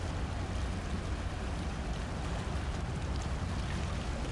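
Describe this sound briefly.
A large patrol ship under way on the water: a steady deep rumble under a wash of water and wind noise, with wind on the microphone.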